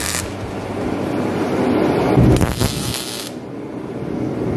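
MIG welder tacking steel bracket tabs: one burst of hiss ends just after the start, and a second burst of about a second comes about two and a half seconds in.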